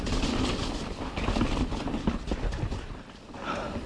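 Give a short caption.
Mountain bike riding down a dirt trail: tyres on dirt, the bike rattling and clattering over rough ground, with wind rumbling on the microphone.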